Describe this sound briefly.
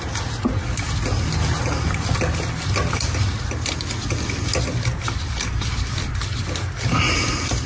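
Ratchet clicking in short irregular runs as it is swung back and forth on a swivel socket and extension, backing a spark plug out of a Toyota 5.7 V8 cylinder head, over a low steady hum.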